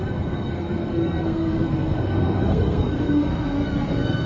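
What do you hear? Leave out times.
Southeastern Class 395 Javelin, a Hitachi high-speed electric multiple unit, running into the platform. The rumble grows louder as the cab comes past, and a motor whine falls slowly in pitch as the train slows.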